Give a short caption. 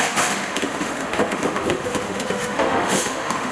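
Irregular knocks and clatter of plastic containers being handled, as thick barbecue paste is tipped and scraped out of a plastic tub onto raw pork chops, over steady commercial-kitchen background noise.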